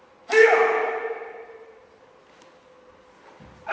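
Two loud karate kiai shouts during a kata, about three and a half seconds apart, each dying away in the echo of a gymnasium; a low thud of a foot on the wooden floor comes just before the second.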